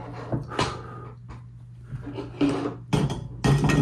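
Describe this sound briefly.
A faint steady low hum with a few small clicks while a wire joint is soldered.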